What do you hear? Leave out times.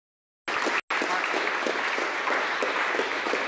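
Audience applauding at the close of a lecture, a dense patter of many hands clapping.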